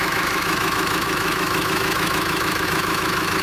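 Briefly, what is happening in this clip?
2013 Holden Colorado's 2.8-litre four-cylinder turbo-diesel engine idling steadily.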